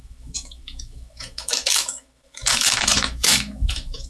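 Trading cards being picked up off a mat and squared into a stack: a few faint clicks, then several short scraping slides of card stock in the second half, the sharpest just before the end.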